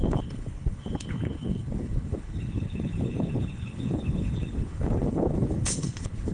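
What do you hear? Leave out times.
A .22 FX Dreamline PCP air rifle firing.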